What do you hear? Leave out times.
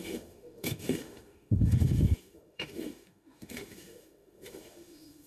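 Long metal tongs scraping and knocking in the ash bed and against the clay stove as ashes are raked out: a string of metal scrapes and clinks.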